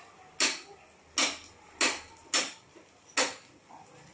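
Metal skewer clicking against a kuzhi paniyaram pan as the dumplings are turned in their cups: about six sharp taps at uneven intervals, each with a short ring.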